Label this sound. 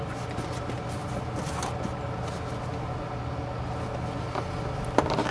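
door panel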